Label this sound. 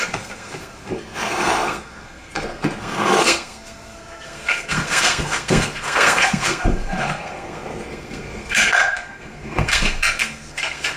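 putty knife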